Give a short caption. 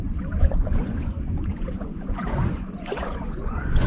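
Outdoor lake ambience: a steady low wind rumble on the microphone, light water lapping, and scattered small knocks and clicks.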